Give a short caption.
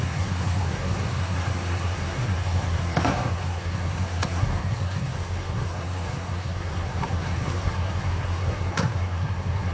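A steady low hum that does not change, with a few light knocks of a wooden spoon against an aluminium pot while stirring.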